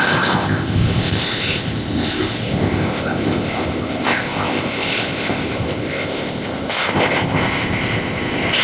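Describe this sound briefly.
Oxy-fuel cutting torch hissing steadily as it cuts through the sheet-steel edge of a truck bumper, with a few louder surges of hiss.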